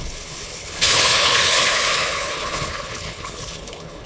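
A knock at the start, then about a second in a sudden loud sizzle as lentils are tipped into the hot, oil-free pot of pork leg pieces, fading gradually over the next few seconds.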